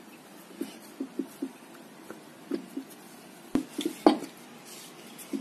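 Rolling pin working chapati dough on a wooden chopping board: scattered light taps and knocks as the pin is pushed and lifted, with two sharper clacks about three and a half seconds in.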